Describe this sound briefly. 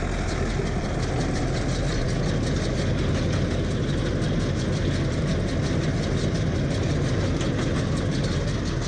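Tractor engine running steadily at a constant speed, heard from the driver's seat, while it drives a SIPMA PS 1312 round baler baling hay.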